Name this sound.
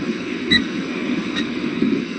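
osprey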